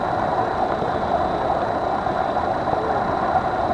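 A boat under way: its engine running steadily, with water rushing along the hull.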